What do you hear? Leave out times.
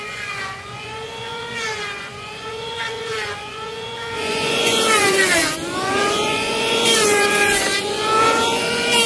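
Handheld electric power tool working wood, its motor whine sagging in pitch and recovering again and again as it takes load.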